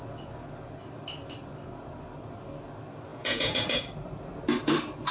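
Small metal spoon clinking against a glass jar as ground pepper is scooped out and tapped into the cooking pot. A few faint ticks come first, then a quick run of clinks about three and a half seconds in and a few more near the end, over a steady low hum.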